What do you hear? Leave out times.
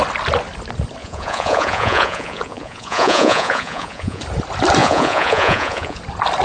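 Wading footsteps through shallow muddy water among tall rushes.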